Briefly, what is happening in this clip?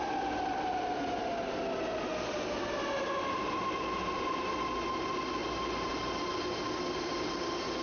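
A BART train arriving at the platform.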